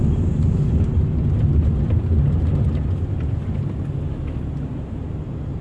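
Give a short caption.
Car driving along a city street, heard from inside the cabin.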